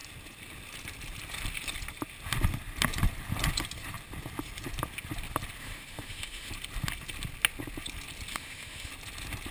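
Ellsworth Evolve mountain bike being ridden fast over a dirt singletrack: a steady low rumble of tyres on dirt with scattered clicks, knocks and rattles from the bike, loudest about two and a half seconds in.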